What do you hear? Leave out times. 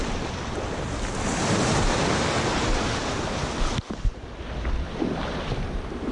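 Small waves washing in over a shallow rocky shore, with wind on the microphone.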